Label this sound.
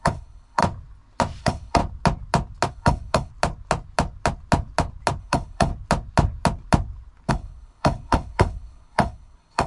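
frame drum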